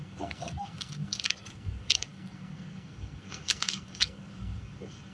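Cockatiel grinding its beak: faint, scattered clusters of dry clicks and crunches, the sound a relaxed, drowsy cockatiel makes.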